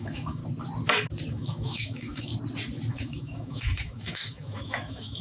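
Small metal pistol parts clicking and tapping as they are handled and fitted into the frame, several separate sharp clicks over a steady low hum.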